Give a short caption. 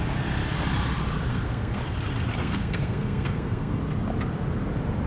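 City street traffic: a steady rumble of motorbikes and cars passing.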